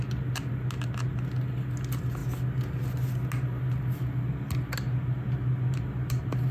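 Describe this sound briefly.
Screwdriver tightening the screws of a plastic plug housing: scattered small clicks and scrapes of the tip in the screw heads and the plastic body shifting in the hand, over a steady low hum.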